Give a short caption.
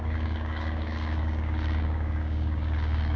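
Cessna 172 Skyhawk's piston engine and propeller droning overhead in a flyby.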